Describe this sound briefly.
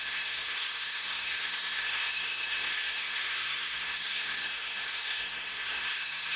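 Stationary belt-driven thickness planer planing a rough-sawn birch board: a steady machine whine with the noise of the cutterhead in the wood.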